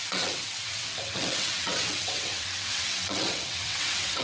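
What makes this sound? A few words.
stir-frying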